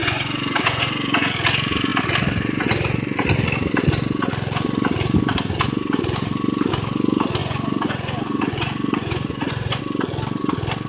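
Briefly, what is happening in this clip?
Graco airless line-striping machine running while it sprays runway paint.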